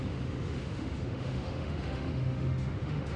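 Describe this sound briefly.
Intermodal container freight train's wagons rolling past close by.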